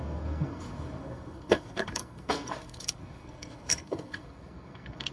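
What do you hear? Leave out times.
Small metallic clicks and clinks from a screwdriver and reflector parts being handled on a metal bike trailer and set down on concrete: about a dozen short sharp knocks spread out.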